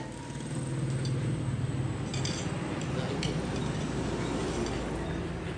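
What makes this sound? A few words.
dishes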